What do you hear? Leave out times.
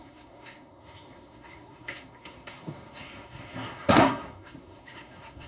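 Barbet puppies scuffling on a tiled floor: scattered light clicks, taps and scrapes.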